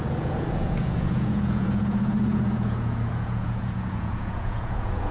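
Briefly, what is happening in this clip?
Road traffic.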